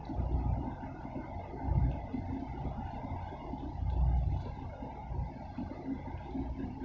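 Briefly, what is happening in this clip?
Wind buffeting the microphone in irregular low rumbles, over a steady distant hum.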